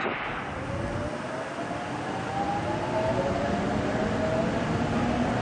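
Korail 7400-class diesel locomotive approaching on the line: a steady rumble with a faint whine that climbs slowly in pitch as it nears.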